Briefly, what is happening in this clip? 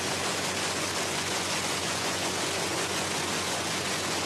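The twin Rolls-Royce Merlin V-12 engines of a de Havilland Mosquito run steadily on a ground engine run, propellers turning, with a constant rushing propeller noise. The low engine note shifts slightly in pitch a few times.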